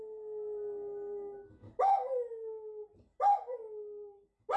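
Staffordshire bull terrier howling: one long howl that slides down in pitch and holds, then two shorter falling howls starting about two and three and a half seconds in, and a short, sharp call near the end.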